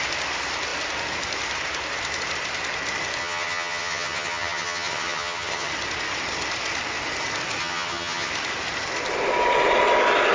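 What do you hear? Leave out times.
G-scale model train cars rolling along garden-railroad track with a steady rolling rumble.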